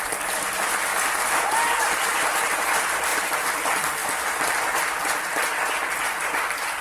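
Audience applauding steadily: many people clapping together.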